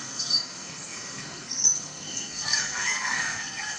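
A rooster crows once, a held call of about a second and a half starting past the middle, over short, high chirps from small birds.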